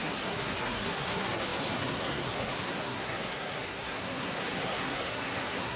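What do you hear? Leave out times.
Steady rush of ocean surf breaking on the shore.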